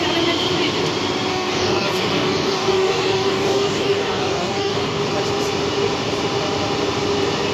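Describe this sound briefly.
Siemens/Matra VAL 208 rubber-tyred metro train running through a tunnel.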